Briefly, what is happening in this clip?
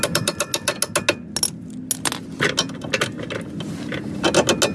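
Hand ratchet clicking in quick runs, with metallic clinks and rattles of tools against the car's front suspension parts.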